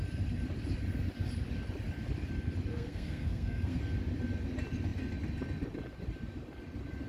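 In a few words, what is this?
freight train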